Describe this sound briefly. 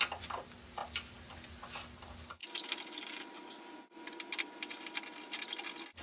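Small metallic clicks and ticks of a screwdriver working the screws around a projection-tube lens mounting ring.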